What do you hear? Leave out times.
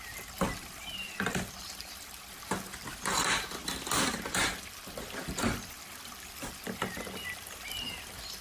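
Hard plastic toy animal figures set down one at a time into an empty plastic bin, each landing as a short clack on the plastic bottom, over a faint steady hiss.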